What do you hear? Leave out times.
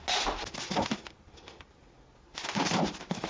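Books being handled, lifted out of a plastic laundry basket and set onto shelves: a steady run of knocks, taps and rustles.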